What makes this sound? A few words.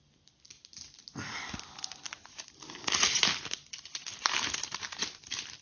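foil wrapper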